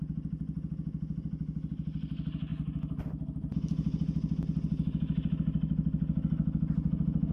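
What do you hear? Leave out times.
Bajaj Pulsar RS200 single-cylinder four-stroke engine idling steadily through an aftermarket Akrapovic slip-on muffler.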